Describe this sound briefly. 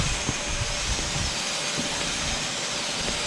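Vacuum cleaner running steadily: an even hiss with a faint whine.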